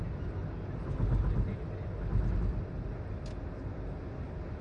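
Steady road and engine rumble heard from inside a car's cabin while driving on a highway, with a faint tick about three and a half seconds in.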